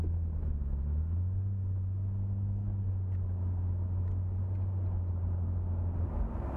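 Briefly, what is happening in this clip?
Car engine and road noise heard from inside the cabin while driving: a low engine drone that rises and falls in pitch a few times as the car speeds up and changes gear.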